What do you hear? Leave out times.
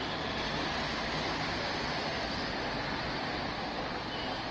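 Steady road traffic noise as cars and a box van drive past close by.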